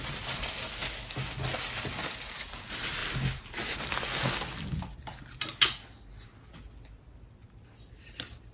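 Plastic bubble wrap rustling and crinkling as a small framed picture is slid out of it, for about six seconds. A single sharp click follows, then only faint handling ticks.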